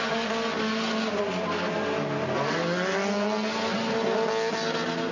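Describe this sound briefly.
Several demolition derby cars racing on a dirt figure-8 track. Many engines run together, their pitch rising and falling over and over as the cars back off and accelerate again.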